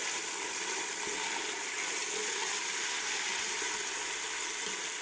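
Raw chicken pieces sizzling in hot oil with fried onions in a steel pot, a steady hiss, as they are stirred with a metal slotted spoon.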